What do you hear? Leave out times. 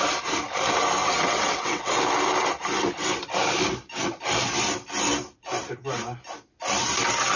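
Antweight combat robots driving and fighting on a wooden arena floor: small drive motors whirring in stop-start spurts, with wheels and plastic bodies scraping and knocking on the board.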